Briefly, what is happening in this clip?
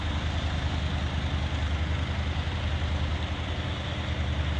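Propane-fuelled forklift engine running with a steady low hum as the forklift backs out carrying a truck frame on its forks.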